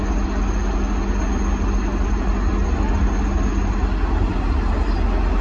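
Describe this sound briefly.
Heavy diesel engine idling steadily with a deep hum over general yard noise.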